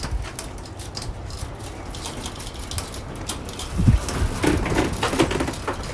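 Wind buffeting the microphone, with a heavy thump about four seconds in, followed by clattering and crinkling as a clear corrugated plastic roofing panel is handled on a stepladder.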